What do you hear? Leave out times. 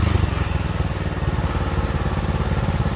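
Small engine of a portable band sawmill running steadily.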